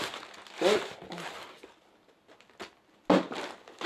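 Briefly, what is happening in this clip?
Packaging and plastic crinkling and rustling as it is handled.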